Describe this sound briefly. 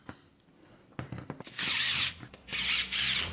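Makita cordless impact driver run in several short bursts, backing out the screws that hold a trim router's base plate. Scattered clicks and knocks of the tool and plate being handled come before and after.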